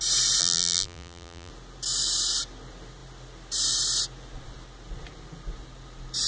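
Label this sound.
hissing cockroach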